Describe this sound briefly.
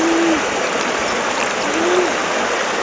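Steady rush of flowing river water.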